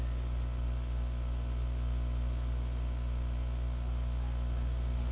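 Steady low electrical hum, mains hum with its overtones, unchanging throughout with no other sounds.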